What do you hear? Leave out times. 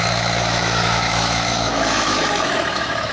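Eicher 380 tractor's diesel engine idling steadily.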